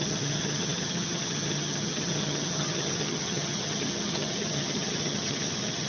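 Steady outdoor background noise: an even high hiss over a low rumble, with no distinct events.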